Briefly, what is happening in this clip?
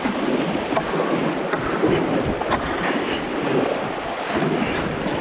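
Fast river water rushing and splashing around a canoe running small rapids, with wind buffeting the microphone. A few sharp knocks stand out here and there.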